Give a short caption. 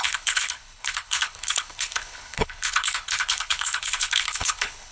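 Typing on a Hiwings HI200 mechanical keyboard with Outemu blue clicky switches.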